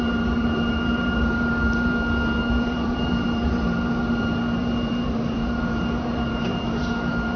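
Steady mechanical hum and hiss with a low constant tone and fainter high whining tones, unchanging throughout.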